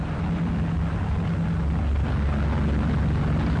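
Low, steady drone of propeller aircraft engines, slowly growing louder.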